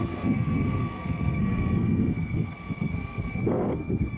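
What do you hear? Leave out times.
Electric multiple-unit passenger train pulling away.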